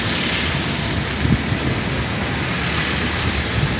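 Steady road and wind noise heard from inside a moving car, with a soft thump about one and a half seconds in.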